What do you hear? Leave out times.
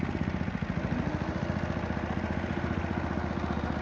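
The 5 hp Tecumseh engine of a 1963 Atco cylinder lawn mower running steadily while mowing.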